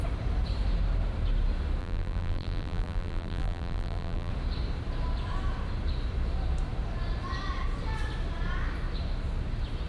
誠安公園, Da'an Dist., Taipei City - in the Park
Hot weather, Bird calls
Taipei City, Taiwan, June 2015